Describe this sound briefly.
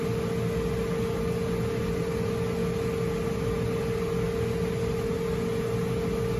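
Liebert/Vertiv precision cooling unit running: a steady mechanical hum with a constant mid-pitched tone.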